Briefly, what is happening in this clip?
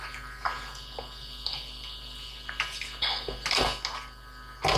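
Tools being handled on a workbench: scattered clicks and knocks.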